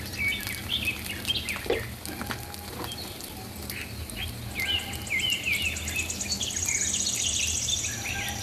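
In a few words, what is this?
birds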